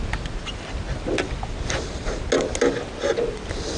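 Handling noise as a largemouth bass is held and a frog lure is worked out of its mouth: a low rumble with faint clicks, and one sharp click about one and a half seconds in.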